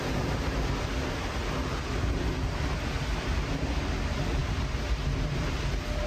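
Strong storm wind buffeting the microphone: a loud, unbroken rush with a gusty, rumbling low end, with road traffic blended into it.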